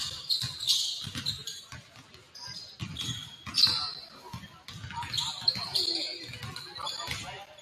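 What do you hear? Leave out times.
A basketball being dribbled on a hardwood gym floor, bouncing at an irregular pace. Short high squeaks from sneakers and players' voices ring in the large gym.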